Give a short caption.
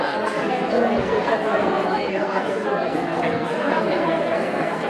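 Many people talking at once: a steady babble of crowd chatter, with no single voice standing out.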